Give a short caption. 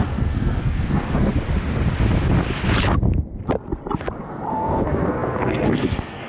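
Whitewater rapids rushing and splashing around a whitewater kayak close to the microphone, with waves crashing over the bow and wind buffeting the mic.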